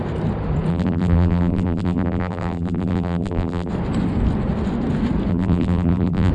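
Steady low rumble of wind on a chest-mounted GoPro Hero 7 Black's microphone, mixed with distant road traffic, during a walk, with faint taps of footsteps on the path.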